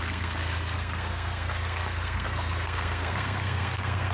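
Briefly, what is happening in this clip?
A vehicle engine runs steadily with a deep hum.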